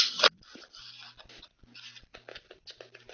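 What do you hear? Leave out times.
Paper page of a picture book being turned by hand.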